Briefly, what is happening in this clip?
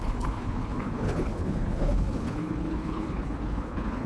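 Cars driving slowly past on a dirt road, engines running over a steady rumble of road noise.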